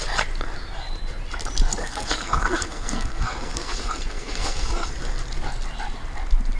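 Boston Terriers playing together, making short, irregular dog sounds.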